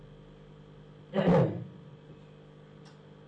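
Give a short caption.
Steady electrical hum of the recording room, several even tones with no rhythm.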